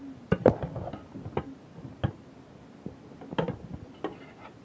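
Metal spoon clinking and knocking against the side of a steel pot while stirring steamed callaloo: a string of sharp, irregular clicks, about eight of them.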